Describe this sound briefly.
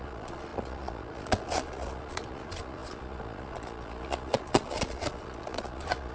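Folding knife cutting open a cardboard shipping box: a run of small scrapes and clicks.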